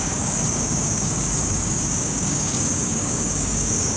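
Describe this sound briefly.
Steady high-pitched drone of a cicada chorus, unbroken, over a low outdoor rumble.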